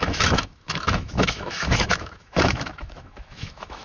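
A run of hard knocks and thuds on a wrecked car's body, about five blows close together, then lighter knocking.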